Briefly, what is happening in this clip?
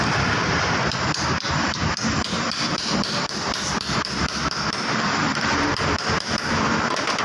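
Hammer striking metal: a series of sharp taps at an uneven pace.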